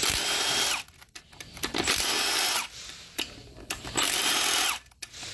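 Milwaukee cordless driver with a socket extension backing out the 10 mm pump bolts of a Ford 6R80 transmission. It runs in three short bursts of about a second each, with pauses between them.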